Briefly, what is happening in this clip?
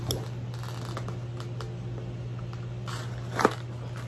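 Scissors cutting into a small cardboard box.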